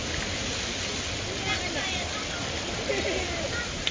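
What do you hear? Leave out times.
Steady rushing of water pouring out of waterslide exits into a splash pool, with background voices of people and children.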